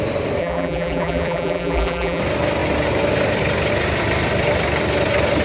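Toyota forklift engine running at low revs, growing slowly louder as the forklift drives closer.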